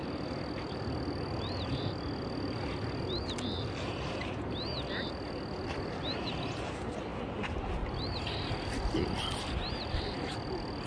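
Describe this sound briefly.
Frogs calling in a steady, high-pitched chorus.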